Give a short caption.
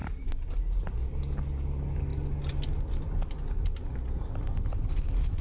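Loud, steady low rumble of heavy vehicle noise heard from inside a car's cabin.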